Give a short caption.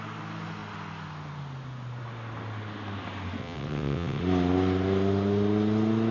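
Lotus Elise sports car's four-cylinder engine, pulled hard through the gears. Its pitch climbs again and again and drops at each gearchange or lift, swelling loud as the car drives past and fading as it goes away.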